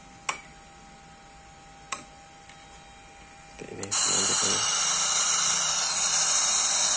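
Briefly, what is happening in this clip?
Modified Icom IC-2N two-metre transceiver with a MOSFET booster: five sharp clicks.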